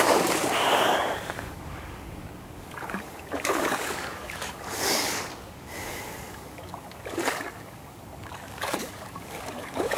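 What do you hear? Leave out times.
Water splashing in irregular bursts as a hooked carp thrashes at the surface and a landing net is worked in the water.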